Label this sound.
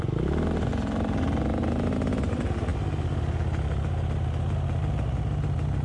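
dirt bike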